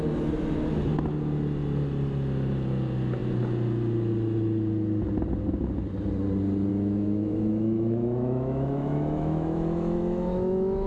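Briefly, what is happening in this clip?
Big-bike motorcycle engine under way.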